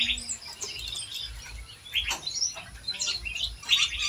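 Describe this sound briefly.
Several small aviary birds chirping and calling at once, with quick overlapping chirps and trills throughout.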